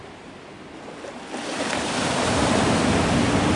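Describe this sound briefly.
Ocean surf.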